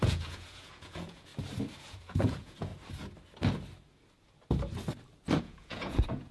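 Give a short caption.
Toys being tossed and dropped into a cardboard box: a run of irregular thuds, knocks and rattles with rustling between them, and a few sharper knocks among them.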